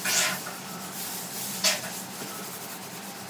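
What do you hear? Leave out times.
Hand cleaning: cloth and bedding rubbed and rustled in short bursts of quick strokes.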